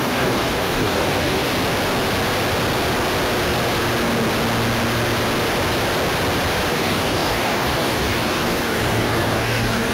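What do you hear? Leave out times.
Multiplex Space Scooter RC plane in flight, heard through its onboard camera's microphone: a loud, steady rush of wind and airflow over the mic. Faint hum from the Himax brushless outrunner motor and propeller comes and goes underneath.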